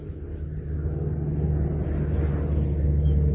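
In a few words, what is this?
vehicle engine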